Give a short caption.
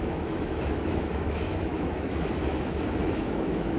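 Inside an R46 New York subway car leaving a station and running into the tunnel: a steady rumble of wheels on rail, growing slightly louder as the train gathers speed.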